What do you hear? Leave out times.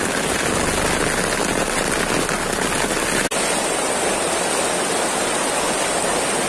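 Steady rain falling on leaves and a muddy forest track.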